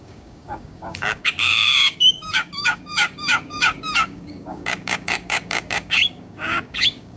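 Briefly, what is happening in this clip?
Javan myna singing: rapid runs of short repeated notes mixed with harsh squawks, broken by brief pauses.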